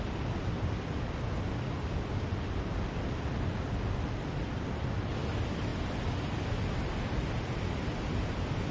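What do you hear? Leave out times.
Steady rushing noise of water flowing at the foot of a dam, even and unbroken, heaviest in the low range.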